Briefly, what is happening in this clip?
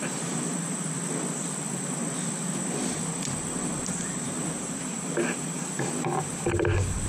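Steady high chirring of crickets.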